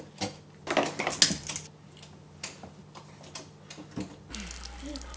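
Irregular metallic clinks and knocks of hand tools and pipe fittings being worked under a kitchen sink. About four and a half seconds in, the clatter gives way to a steady low hum with a hiss.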